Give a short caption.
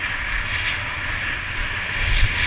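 Skis sliding and scraping over snow on a fast downhill run, with wind rumbling on the microphone.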